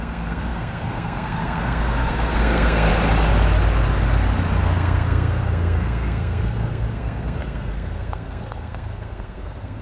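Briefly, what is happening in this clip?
A motor vehicle approaching and passing close by on a wet road.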